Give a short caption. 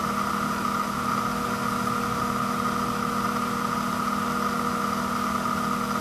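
Steady mechanical hum made of several fixed tones.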